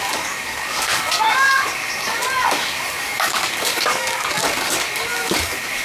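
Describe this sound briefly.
Scattered clicks and knocks of someone moving about a cluttered, earthquake-damaged room, over a steady high-pitched drone.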